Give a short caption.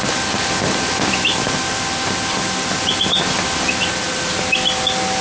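Week-old white bantam silkie chicks peeping faintly.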